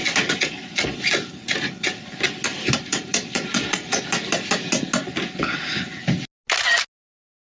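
Quick repeated kissing smacks of lips as kisses are blown, several a second. They stop about six and a half seconds in, followed by one brief burst of sound.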